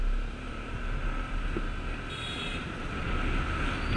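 Honda Click scooter riding steadily, its engine running under a heavy low rumble of wind on the microphone. A brief high-pitched beep comes in about two and a half seconds in.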